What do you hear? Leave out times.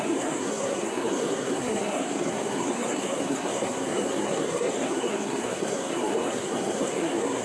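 Waterfall plunging into a rock pool: a steady, unbroken rush of falling water. Over it runs a steady high-pitched cicada drone.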